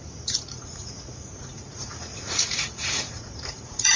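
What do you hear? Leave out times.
Soft chewing of a mouthful of pasta.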